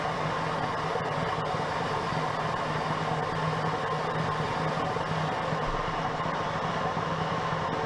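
Metal lathe running steadily with an alloy wheel spinning in it while a carbide-insert boring bar cuts the wheel's center bore. The sound is an even machine noise over a steady low hum.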